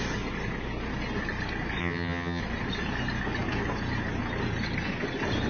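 Vehicle engine running steadily with a low, even hum.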